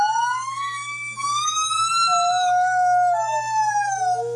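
White-handed gibbon calling: a run of long, clear hooting notes that glide upward in pitch, some held level, with notes at times overlapping.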